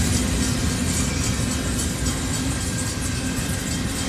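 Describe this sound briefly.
A CSX intermodal freight train's well cars, loaded with containers and trailers, rolling past close by.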